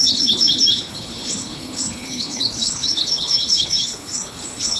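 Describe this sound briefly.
Small birds singing: quick series of high chirping notes, repeated again and again.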